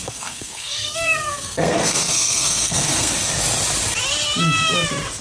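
A cat meows twice, a short falling call about a second in and another near the end. About two seconds in, a large wok starts hissing and sizzling loudly as milky liquid boils in it under clouds of steam, and the hiss slowly dies down.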